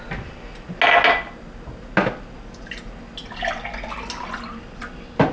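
A drinking glass handled on a kitchen counter, with a few sharp knocks and clinks, the loudest about a second in. Then water poured from a plastic filter pitcher into the glass, splashing for about a second, and another knock near the end.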